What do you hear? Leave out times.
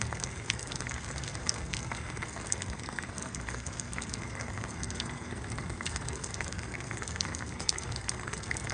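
Steady rain falling in a rainstorm, a constant hiss with many separate drops ticking on nearby surfaces.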